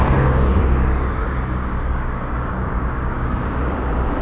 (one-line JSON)
{"title": "Rijeka, Croatia - Binaural Traffic", "date": "2017-01-19 21:34:00", "description": "windshield EM172 + PCM-D50", "latitude": "45.33", "longitude": "14.42", "altitude": "5", "timezone": "GMT+1"}